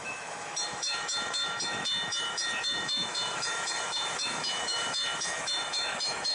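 Railroad grade-crossing bell starting to ring about half a second in, with quick, even strikes, about three and a half a second. It signals that a train is approaching the crossing.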